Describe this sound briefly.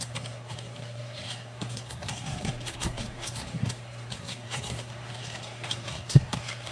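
Rubber-gloved hands working chili seasoning paste into salted napa cabbage leaves for kimchi: irregular wet squelching and crackling clicks. A steady low hum runs underneath.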